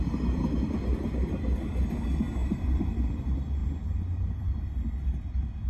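Empty flat wagons of a freight train rolling past, their wheels rumbling and clattering on the rails, the sound fading from about three and a half seconds in as the tail of the train draws away.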